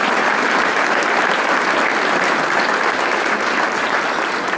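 Audience applauding: many people clapping together at once, easing off slightly near the end.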